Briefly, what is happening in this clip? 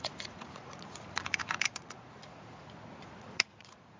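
Hard plastic toy robot parts being handled and fitted together: scattered irregular clicks and light rattles.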